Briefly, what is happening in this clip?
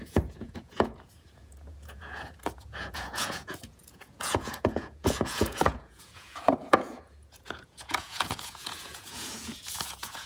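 A cardboard smartphone retail box being handled and opened by hand, with irregular scraping, rustling and sliding of cardboard and scattered sharp taps and clicks.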